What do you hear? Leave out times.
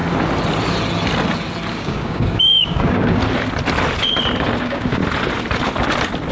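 Downhill mountain bikes running hard over rough, rocky trail: tyres on dirt and stone, with chain and suspension rattling and sharp knocks as the bikes hit rocks and roots.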